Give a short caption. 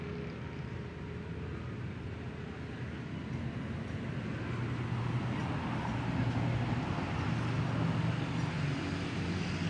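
Road traffic: engines of passing vehicles swelling and fading.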